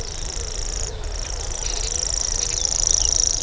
Cliff Ln, Bridlington, UK - grasshopper warbler ... in gannet territory ...
grasshopper warbler ... in gannet territory ... mics in a SASS ... bird calls ... songs from ... gannet ... kittiwake ... carrion crow ... curlew ... blackcap ... linnet ... whitethroat ... goldfinch ... tree sparrow ... wood pigeon ... herring gull ... some background noise ...